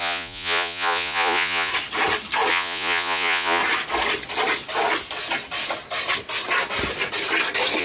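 Hand-milking a cow: streams of milk squirting from the teats into a metal pail that already holds foamy milk, in a steady rhythm of about three squirts a second.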